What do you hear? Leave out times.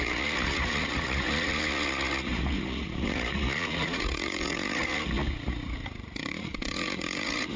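Yamaha sport quad's engine heard from its onboard camera, revving up and falling off again and again as it accelerates out of corners and over the track.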